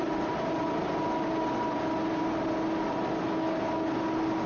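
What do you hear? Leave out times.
Industrial vacuum loader running steadily while its hoses suck up material: a constant noise with a steady whine made of several tones.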